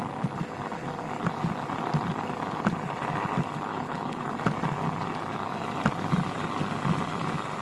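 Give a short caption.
G-scale model train running along garden track, heard from on board: a steady rumble of wheels and motor with a faint hum, broken by irregular clicks and knocks as the wheels cross rail joints.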